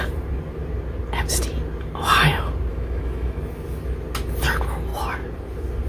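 A woman's soft breaths and faint whispered sounds, a handful of short breathy puffs spread over a few seconds, over a low steady room hum.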